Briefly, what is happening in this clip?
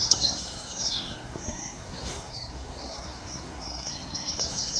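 Birdsong from a bird video playing through an iPad mini's small speaker.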